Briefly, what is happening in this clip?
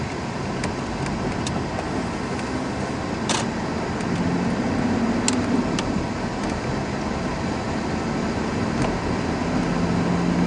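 Steady engine and tyre drone of a car driving, heard from inside the cabin.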